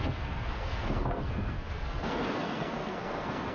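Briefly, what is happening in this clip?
Rushing whitewater of a river rapid at high flow, about 6,000 cfs, heard close to the water from a kayak, with wind buffeting the microphone. The sound changes abruptly a few times.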